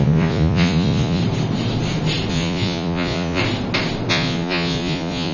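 Chalk rubbing on a blackboard in a run of faint, quick scratchy strokes as a letter D is shaded in.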